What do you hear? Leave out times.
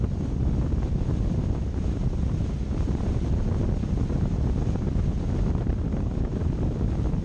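Steady wind buffeting the camera microphone at speed, mixed with the rush of spray and the engine of a jet ski running flat out on the sea.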